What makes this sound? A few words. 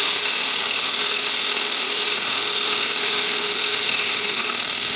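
scroll saw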